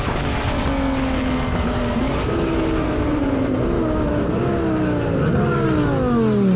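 Twin-turbo Lamborghini Huracán STO's V10 engine running under way. Its note climbs in a few steps, then falls steadily over the last three seconds as the car slows, with a high whistle sweeping down along with it.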